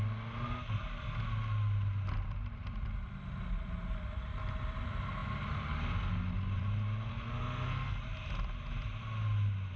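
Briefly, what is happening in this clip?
Road vehicle's engine driving along: its pitch rises several times as it pulls through the gears and drops back at each change, over steady wind and road noise on an outside-mounted microphone.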